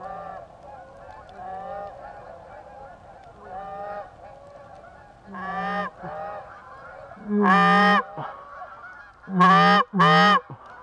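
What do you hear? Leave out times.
Flock of Canada geese honking, many overlapping calls throughout.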